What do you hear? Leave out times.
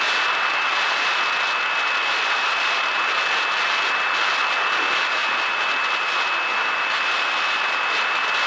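Bixler RC foam plane's electric motor and pusher propeller running at steady cruise, a constant high whine over a rushing hiss of air past the onboard camera.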